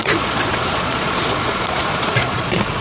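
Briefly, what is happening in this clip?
Metal climbing gear clinking and crampon points scraping on granite as a climber moves up the rock: irregular clicks and short scrapes, a few sharper and louder than the rest.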